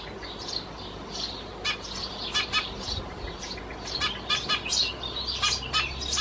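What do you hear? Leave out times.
Eurasian tree sparrow chick begging at the nest-box entrance: rapid, insistent high chirps in dense bursts while it is fed.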